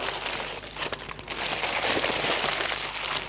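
Aluminium foil crinkling and rustling as it is peeled off a rested steak: a soft, continuous run of crackles with small ticks.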